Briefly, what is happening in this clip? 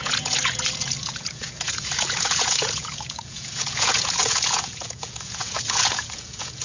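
A dry, gritty lump of grey mud crumbled by hand, its grit and powder pouring and splashing into a basin of water in repeated gritty swells.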